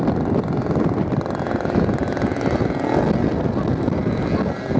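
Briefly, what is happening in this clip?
Several off-road motorcycle engines revving and running, their pitches rising and falling over one another.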